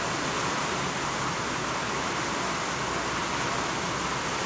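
Steady, even hiss that holds one level throughout, with no distinct scrapes or knocks standing out.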